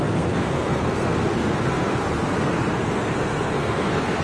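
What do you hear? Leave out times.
Heavy Atlantic surf breaking on a beach and around offshore rocks: a steady rush of waves that swells and eases only slightly.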